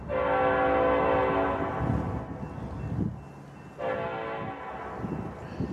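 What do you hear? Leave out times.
BNSF diesel locomotive's multi-chime air horn sounding three long blasts.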